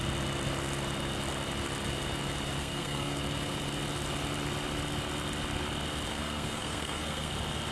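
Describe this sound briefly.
Motorcycle engine running under way.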